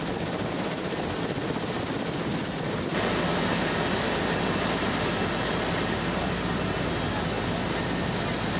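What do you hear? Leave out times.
Large transport helicopter running with its rotors turning: a steady, loud rotor and turbine noise that changes abruptly in level and character a few times.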